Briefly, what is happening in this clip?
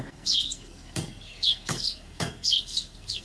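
Large knife chopping raw duck meat on a wooden log: irregular sharp knocks as the blade cuts through into the wood, with birds chirping in the background.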